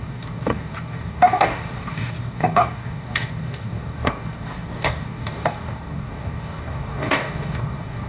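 Scattered clicks and knocks as a motorcycle fuel tank is handled and seated onto the frame, with its hose and plug connections. The loudest is a quick pair of knocks about a second in, with another sharp one near the end, over a low steady hum.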